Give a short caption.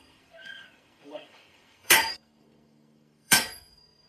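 Hand hammer striking a steel chisel to cut battle-damage nicks into a forged steel hammerhead on an anvil.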